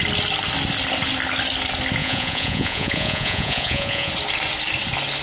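Hot oil sizzling steadily in a pan as wet raw potato cubes are dropped in by hand, with small soft knocks of pieces landing.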